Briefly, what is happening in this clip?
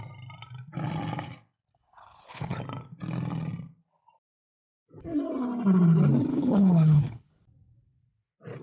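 A lion roaring again and again: short roars in quick groups of two or three.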